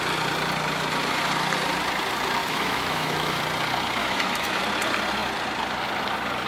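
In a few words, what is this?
vehicle engine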